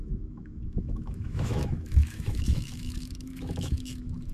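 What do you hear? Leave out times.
Water lapping and slapping against a kayak hull, with wind rumbling on the microphone.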